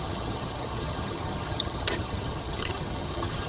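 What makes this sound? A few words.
power tool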